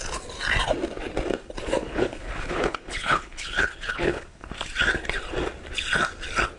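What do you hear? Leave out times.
Close-miked crunching and chewing of shaved ice, a dense run of crisp crunches from the mouth throughout.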